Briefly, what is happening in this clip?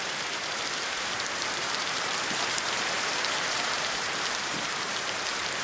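Steady rain falling, an even hiss with faint scattered drops.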